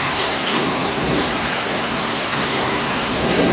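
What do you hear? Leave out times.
Steady trickling and bubbling of aquarium water, with many small irregular splashes and drips.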